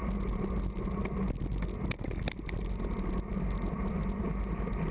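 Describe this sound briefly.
Wind rushing over the microphone of a handlebar-mounted action camera on a road bike at racing speed: a loud, steady low rumble, with a couple of brief dips.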